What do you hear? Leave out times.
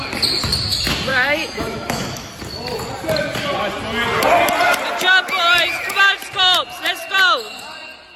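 Basketball game in an echoing sports hall: the ball bouncing as it is dribbled on the wooden floor, mixed with indistinct shouts and voices from players and spectators.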